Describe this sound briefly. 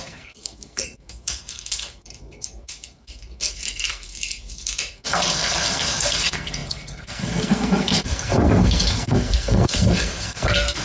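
Kitchen tap running into a sink with water splashing, cutting off and starting again several times.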